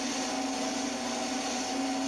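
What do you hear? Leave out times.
Optimum bench metal lathe running, its spindle turning a large round workpiece while the tool takes a cut.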